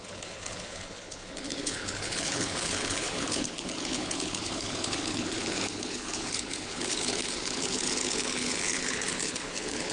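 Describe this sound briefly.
Model tram running along the layout's track: the small electric motor and gearing whirring, with the wheels rattling and clicking over the rail joints and turnouts.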